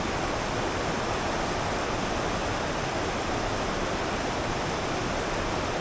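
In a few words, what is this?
stream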